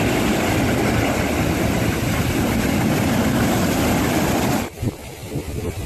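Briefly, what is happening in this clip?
Ocean waves breaking and washing up a sandy shore, the surf swelling and ebbing in two large surges.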